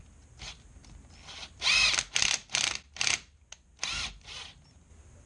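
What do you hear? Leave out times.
Cordless drill turning a long through-bolt on a BMW 325i starter motor, run in short bursts of the trigger.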